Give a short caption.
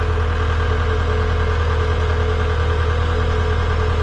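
Tracked skid steer's engine running steadily while the hydraulic sickle bar mower's cutter bar runs unloaded, its knives clattering rapidly.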